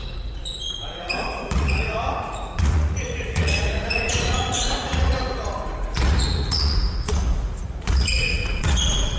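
Basketball play on a wooden gym floor: sneakers squeaking in many short high chirps and the ball bouncing in sharp strokes, with players' voices calling out in a large hall.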